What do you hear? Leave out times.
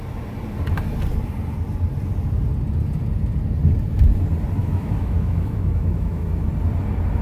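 Car road and engine noise heard from inside the cabin while driving.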